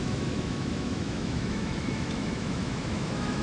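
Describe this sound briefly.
Steady low outdoor rumble, heaviest in the bass.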